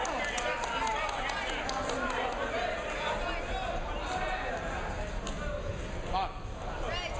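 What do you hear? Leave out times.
Voices and shouts from the gym crowd and coaches throughout.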